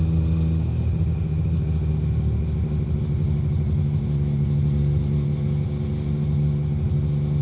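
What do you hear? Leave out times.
A Triumph Street Triple 765R's three-cylinder engine running through an SC Project SC1-R titanium exhaust, heard on board with no wind noise. It holds low, steady revs at a slow pace.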